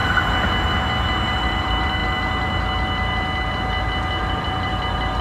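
Level-crossing half-barrier arms rising after a train has passed: a faint steady hum with a few thin high tones over a low rumble, with no crossing bell ringing.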